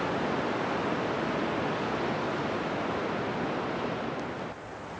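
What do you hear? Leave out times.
Ocean surf: a steady wash of waves breaking on a beach.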